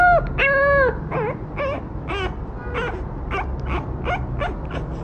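French bulldog puppy crying: two short high-pitched cries, then a run of shorter, fainter whimpers, about three a second.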